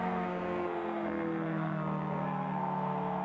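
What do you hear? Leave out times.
Radio-controlled model airplane's engine making low passes overhead.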